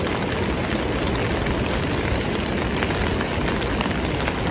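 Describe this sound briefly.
Heavy rain falling, with scattered sharp ticks of drops.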